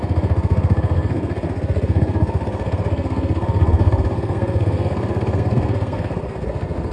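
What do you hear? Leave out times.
Engine and tyre noise of a vehicle driving steadily along a paved road.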